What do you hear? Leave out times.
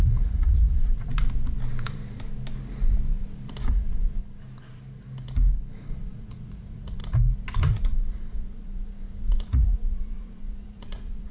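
Computer keyboard keystrokes and mouse clicks coming irregularly, several with a dull thump, over a steady low hum.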